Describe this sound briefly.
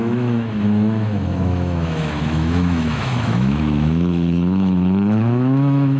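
Nissan Sunny rally car's engine revving hard as it drives by on a loose mud-and-gravel stage. The pitch climbs and drops several times with gear changes and throttle lifts.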